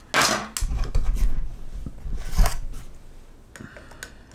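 Rustling and rubbing handling noise as hands work with a screwdriver and a small plastic propeller, two louder swishes in the first three seconds, then a few light clicks near the end.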